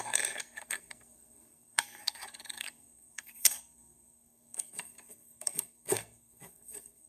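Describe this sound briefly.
Small plastic toy figures and props being handled and set down on a table: scattered light clicks, taps and rustles.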